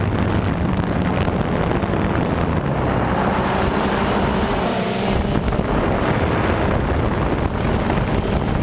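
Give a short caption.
Small camera drone's electric motors and propellers running continuously, a steady whine whose pitch shifts now and then as it manoeuvres, with wind buffeting the microphone.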